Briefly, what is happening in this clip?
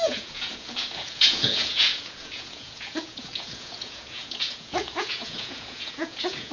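Two-week-old Labrador retriever puppies whimpering and squeaking.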